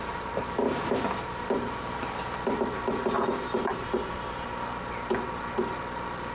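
Scattered light clicks and taps at irregular spacing, a little busier around the middle, over a faint hiss and a thin steady hum.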